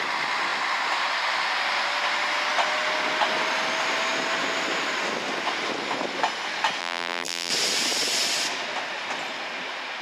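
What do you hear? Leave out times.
ČD class 842 'Quatro' diesel railcar with a trailer coach running through the station, wheels clicking over rail joints.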